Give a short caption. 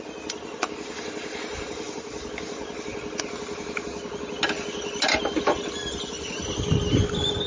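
Sharp plastic clicks and snaps as the excavator's air cleaner sensor housing is handled and worked open.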